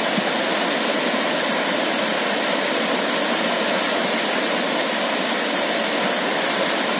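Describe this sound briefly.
Steady rush of water from a shallow rocky stream tumbling in small cascades over boulders, even and unbroken with little deep rumble.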